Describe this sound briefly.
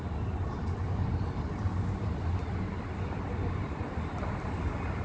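Steady low outdoor rumble, strongest in the bass.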